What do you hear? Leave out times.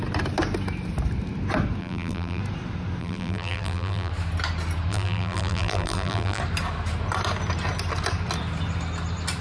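Scattered sharp clicks and knocks of a Grizzl-E charger's enclosure striking and sliding against its metal wall-mounting bracket as it is pushed on and slid down into place, over a steady low hum.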